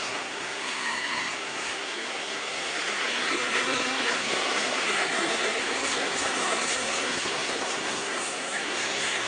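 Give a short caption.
Intermodal container wagons of a freight train rolling past, a steady rolling noise with brief wheel squeals and the clicks of wheels over rail joints.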